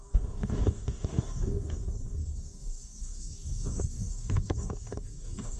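A church bell's ringing dies away after its last strike, with no new strikes. Irregular clicks and knocks run over it along with a steady hiss.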